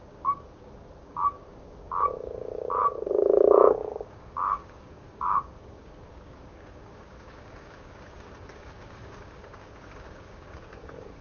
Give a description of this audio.
I have no idea what species the frogs or toads are. They arrive every year at this time and call for much of the day and night while remaining completely invisible. There is one call by a donkey from a farm about a mile away and a few distant owls from the wooded eastern side of the Malvern Hills. Thankfully it was a calm night with just a few gusts and hardly any cars. A wind chime is heard very faintly from somewhere in the street. I enjoy the distant jet planes.